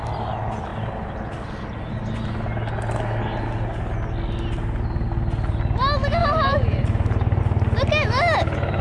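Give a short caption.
Helicopter flying overhead.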